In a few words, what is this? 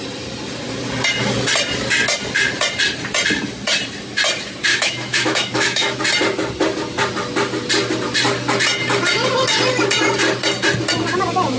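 hand tool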